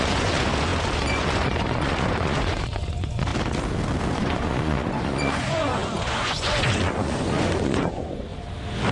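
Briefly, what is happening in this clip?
Jump-plane engine droning steadily inside the cabin.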